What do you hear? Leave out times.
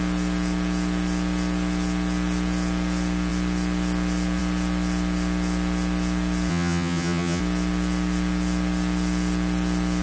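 Steady electrical hum made of several low, unchanging tones, with a faint hiss above it.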